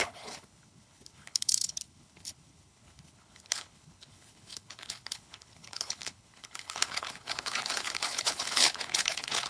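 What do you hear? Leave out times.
Plastic mailer bag crinkling and rustling as it is opened by hand.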